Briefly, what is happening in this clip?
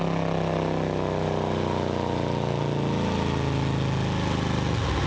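Harley-Davidson Road Glide Special's Milwaukee-Eight V-twin, fitted with a Screaming Eagle torque cam and stage 2 tune, running loud on a chassis dyno.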